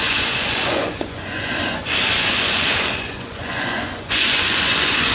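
Breath blown through a drinking straw onto wet acrylic pour paint, pushing the paint across the canvas: three long blows of just over a second each, with quieter in-breaths between.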